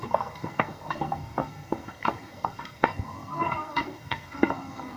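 Diced red onion frying in hot oil in a non-stick frying pan: a quiet sizzle with irregular small crackles and pops.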